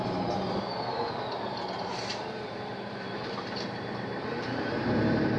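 Inside a Mercedes-Benz O 530 Citaro city bus under way: the diesel engine and driveline drop back while a high whine glides down in pitch. About four and a half seconds in, the engine picks up again and grows clearly louder.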